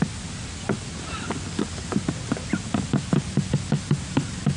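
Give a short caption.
Quail pecking grain off a hard tray.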